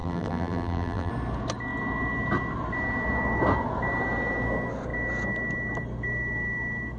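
Dashboard warning chime of a 2015 Mitsubishi Mirage, sounding with the ignition on and the engine not running. A few faint short beeps come first, then a louder high beep repeats about once a second, six times, with a few clicks in between.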